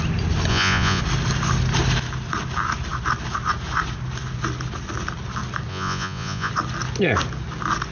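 Razor blade scraping and picking old foam double-stick adhesive off the plastic back of a small blind spot mirror, then fingertips rubbing and peeling the leftover residue: a run of faint, irregular scratchy clicks.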